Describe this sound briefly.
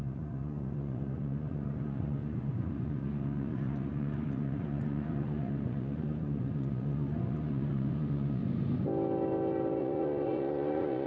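Union Pacific GE diesel locomotives hauling a loaded coal train approach with a steady engine drone.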